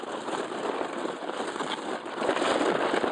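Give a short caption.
Plastic sledge sliding down an icy, packed-snow road, a continuous rough crackling scrape of its base over the crusted snow, close to the microphone.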